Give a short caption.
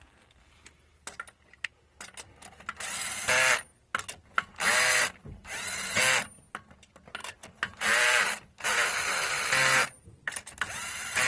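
Cordless electric drill-driver, not an impact driver, spinning the car's wheel lug nuts in about six short whirring runs, its pitch sliding as the nuts seat. A few sharp metallic clicks follow.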